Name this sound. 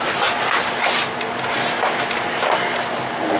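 water in pipes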